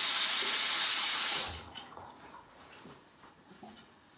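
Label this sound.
water tap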